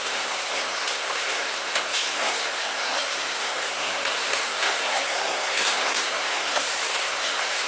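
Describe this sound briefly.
Steady rain against a window pane: a continuous hiss with frequent separate drops tapping on the glass.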